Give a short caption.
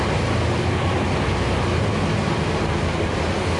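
Interior sound of a 2011 NABI 416.15 transit bus under way: its Cummins ISL9 diesel engine and ZF Ecolife automatic transmission running with a steady low drone.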